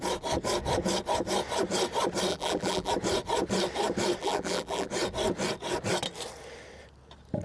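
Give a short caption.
Tajima G-Saw 240 folding saw, a hardened Japanese-steel blade that cuts on the pull stroke, sawing through wood in quick, even strokes.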